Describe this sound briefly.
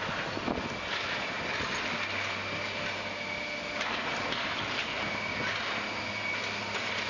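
Hydraulic excavators running steadily while demolishing a brick building, with scattered knocks and clanks of rubble.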